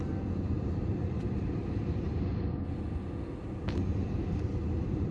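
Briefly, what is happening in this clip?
Steady jet airliner cabin noise in flight: a deep, even rumble of engines and rushing air.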